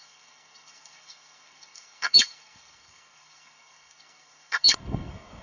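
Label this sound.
marmot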